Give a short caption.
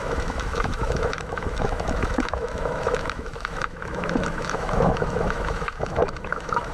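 Muffled water noise picked up by a camera held underwater on a reef.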